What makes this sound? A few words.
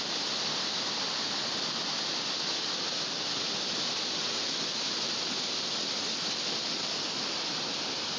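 river rapids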